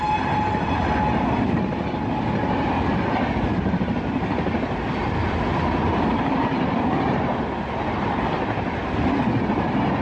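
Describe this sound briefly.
Electric locomotive horn sounding as the engine passes at speed.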